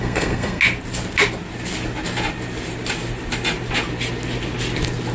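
Two sharp clicks about half a second apart, then scattered fainter ticks, over a low steady hum.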